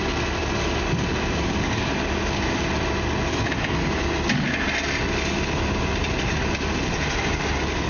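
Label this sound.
backhoe loader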